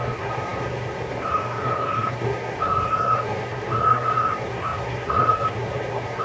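Morse code (CW) signal on the 40 m amateur band heard through a shortwave transceiver's speaker: a steady mid-pitched tone keyed on and off in long and short elements over a low hiss of band noise. It is being picked up by a homebrew magnetic loop antenna that is not tuned to 40 m but still receives the signal clearly.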